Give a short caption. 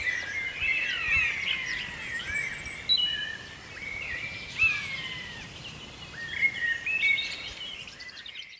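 Several songbirds singing together: many quick rising and falling chirps and whistles overlapping, over a faint low rumble.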